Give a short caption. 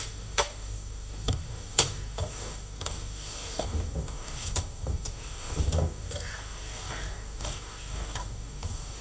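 Metal wire whisk stirring water in a pot to dissolve slabs of sugar, its wires knocking against the pot in irregular clicks and taps.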